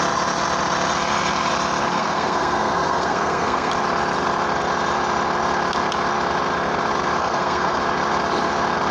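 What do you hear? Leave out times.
A small engine running steadily.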